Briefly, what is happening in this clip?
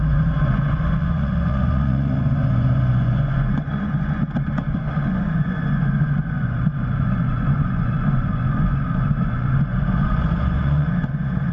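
Motorcycle engine heard from an onboard camera, its pitch rising and falling repeatedly as the rider opens and closes the throttle through the corners, over steady wind noise.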